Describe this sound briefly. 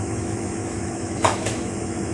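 Steady mechanical hum with a few fixed low tones and a faint high hiss.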